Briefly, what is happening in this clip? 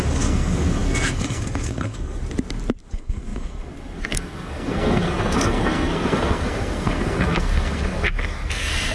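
Wind rumbling on the microphone over choppy water splashing against the boat, with a hooked tarpon thrashing at the surface alongside.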